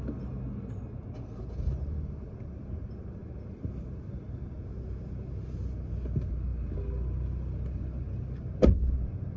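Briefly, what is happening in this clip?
Car engine running with a steady low rumble.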